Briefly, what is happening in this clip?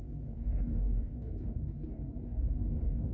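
Tram running along the track, heard from inside the driver's cab: a steady low rumble of wheels on rail with a motor hum, and scattered clicks and knocks as it rolls over the rails.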